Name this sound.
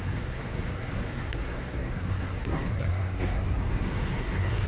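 train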